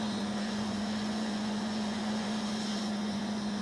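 Hot air rework station's blower running steadily: an even rush of air with a steady low hum. It is heating a board's MOSFET to melt the solder for removal.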